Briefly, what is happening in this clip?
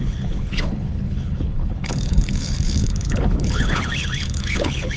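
A boat's motor runs steadily, with scattered clicks and knocks from fishing tackle being handled.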